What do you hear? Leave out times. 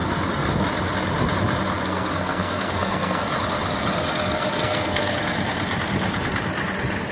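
Farm tractor's diesel engine running steadily under load as it pulls a ROC RT 1000 windrow merger through cut wheat, together with the machinery's steady noise.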